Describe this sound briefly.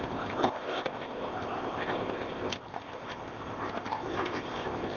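Water splashing and lapping against a kayak's hull as it is paddled through choppy water, with wind buffeting the microphone; a steady, even wash of sound.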